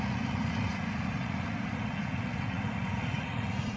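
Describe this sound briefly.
Tractor-drawn forage harvester running steadily in a grass field, a low, even engine hum.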